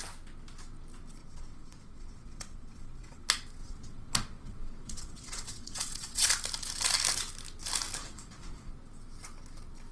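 Upper Deck hockey card pack wrappers being torn open and crinkled, in bursts near the start and twice more about two-thirds of the way through, with a few sharp clicks between.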